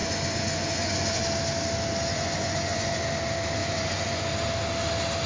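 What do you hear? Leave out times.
Coffee-cleaning machinery and the diesel engine of a Massey Ferguson 265 tractor running steadily, with a constant hum.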